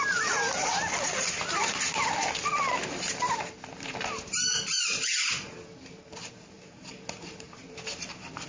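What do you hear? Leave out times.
Young puppies whimpering and squeaking in short, high, wavering cries, with paws scratching and rustling on paper and cardboard.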